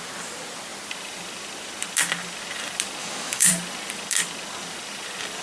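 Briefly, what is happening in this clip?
Neodymium magnet clicking against a hand-held stone in a magnet test for meteorites: about five short, sharp clicks at uneven intervals.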